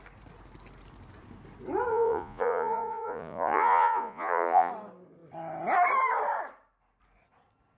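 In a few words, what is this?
dog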